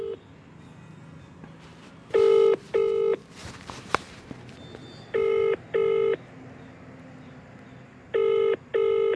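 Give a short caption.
Outgoing mobile call heard through the phone's loudspeaker.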